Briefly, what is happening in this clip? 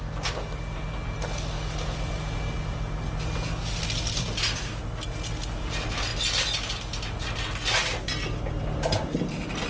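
Heavy transport chain clanking and rattling against a crawler excavator's steel tracks and the wooden trailer deck as the machine is chained down, in irregular sharp clinks and knocks. A diesel truck engine runs at a steady idle underneath.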